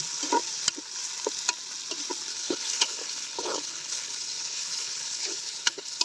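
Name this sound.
frying food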